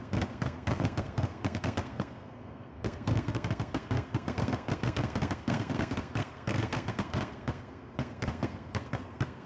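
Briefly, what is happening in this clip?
Fireworks grand finale: a dense barrage of aerial shells going off in rapid bangs and crackle. It comes in waves.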